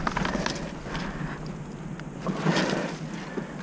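Movement noise at close range: a quick cluster of sharp clicks and knocks in the first second, then soft rustling and crunching as the player shifts against a wall in snow.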